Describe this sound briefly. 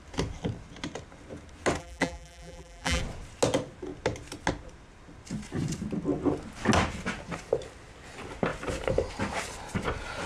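Irregular clicks, knocks and clatter of hand tools working the boot clips off an ATV drive axle's outer CV joint held in a bench vise, with metal parts handled and set down on the bench.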